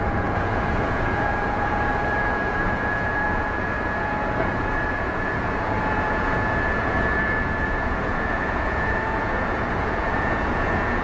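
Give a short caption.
Sanyo Electric Railway 5000 series electric train running at speed, heard aboard motor car Kumoha 5010. Its Mitsubishi MB-3020 traction motors whine steadily over the rumble of the wheels on the rails. The whine sags slightly mid-way.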